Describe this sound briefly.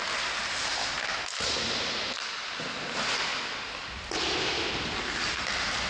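Ice hockey warmup in a rink: a steady scrape of skates on the ice, broken by frequent irregular sharp cracks and thuds of sticks hitting pucks and pucks hitting the boards and glass.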